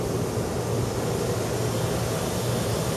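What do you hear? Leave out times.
Steady low machinery drone under a constant rushing hiss, the background noise of an offshore drilling rig's plant running.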